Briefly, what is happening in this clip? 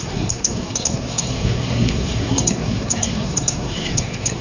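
Small solar fountain trickling and splashing as a thin stream falls onto a birdbath.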